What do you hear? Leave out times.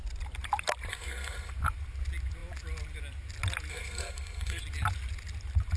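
Shallow river water moving around a camera held in and at the surface: a steady low rumble with splashes and sharp knocks and clicks.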